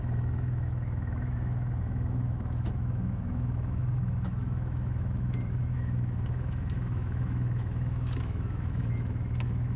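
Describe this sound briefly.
Outboard motor on a small fishing skiff running steadily under way, a constant low hum, with a few scattered light clicks and knocks.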